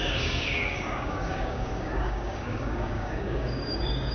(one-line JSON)
{"title": "Husemannstr, Berlin, Germany - Second backyard, spring, birds, tenants", "date": "2014-05-25 13:43:00", "description": "Second backyard, spring, birds, vacuum cleaner", "latitude": "52.54", "longitude": "13.42", "altitude": "60", "timezone": "Europe/Berlin"}